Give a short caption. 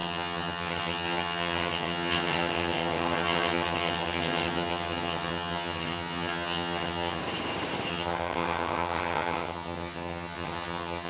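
MH-60S Seahawk helicopter hovering, its twin turboshaft engines and rotor giving a steady low drone with a constant high whine over the rush of rotor wash.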